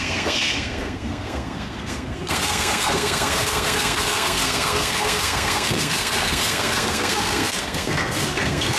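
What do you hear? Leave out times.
Weaner piglets being herded through a pen, their small trotters clattering and scuffling on the floor over a steady background rush.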